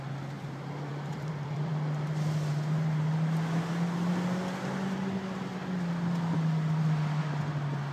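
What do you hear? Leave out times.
Car engine droning steadily under road and tyre noise, heard from inside the cabin.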